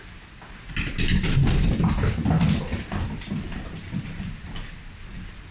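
A small puppy scrambling down and pattering away, its paws clicking and thumping on the floor. The steps are loudest and busiest between a half and two and a half seconds in, then thin to a few lighter taps.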